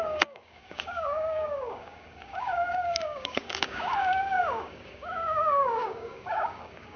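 Newborn Shih Tzu puppies crying: a string of high, mewing cries, about one a second, each falling in pitch, with a few sharp clicks in between.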